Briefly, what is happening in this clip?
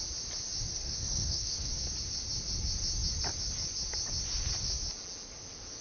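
A loud, continuous chorus of insects chirring in a dense, rapidly pulsing high-pitched band.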